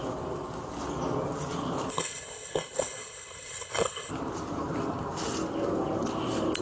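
A gigantic raindrop striking the camera with a single sharp tap about six and a half seconds in, over a faint, steady outdoor background.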